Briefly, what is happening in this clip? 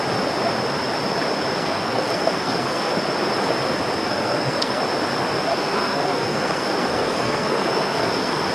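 A shallow, fast-flowing river rushing steadily over stones.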